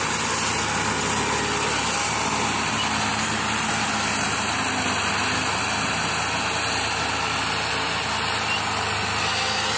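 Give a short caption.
Diesel engines of a New Holland tractor and an HMT tractor working hard to pull a fully loaded sugarcane trolley.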